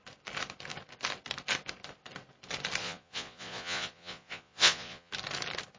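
Clear plastic bag crinkling and crackling in quick, uneven bursts as a squishy toy inside it is handled and squeezed, with one sharper crackle about five seconds in.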